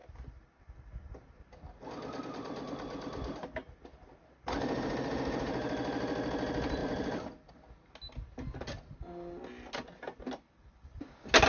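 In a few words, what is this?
sewing machine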